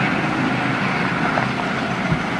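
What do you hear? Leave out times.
Small go-kart engines running steadily as karts circle the track, a continuous drone whose pitch drifts a little as the karts pass.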